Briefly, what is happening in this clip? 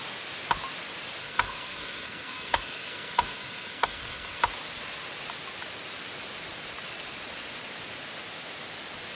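Hammer striking rock.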